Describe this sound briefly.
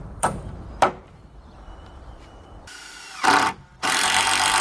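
A wooden-handled claw hammer driving nails into timber framing.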